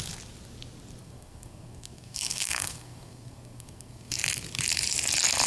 Sound effects > Objects / House appliances
Watering Can Pouring 1
Water pouring from a plastic watering can. Recorded with Rode NTG5.
foley, liquid, pour, pouring, water